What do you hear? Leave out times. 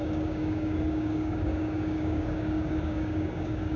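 Inside a passenger train carriage running at speed: a steady rumble from the train in motion with a constant low hum.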